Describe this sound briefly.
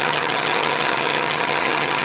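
2011 Dodge Avenger's 2.4-litre four-cylinder engine idling steadily under the open hood, an even, unchanging run.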